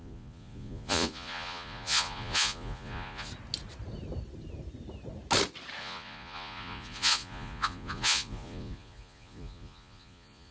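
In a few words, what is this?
shotgun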